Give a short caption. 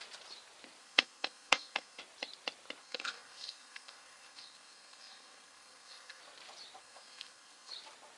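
Gascon hound puppies feeding together on a concrete floor.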